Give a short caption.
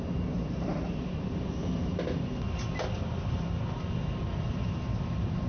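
Steady low rumble of a Shinkansen bullet train running, heard from inside the carriage. A handful of short sharp clicks and knocks sound over it, the first as the toilet cubicle's door lock is worked.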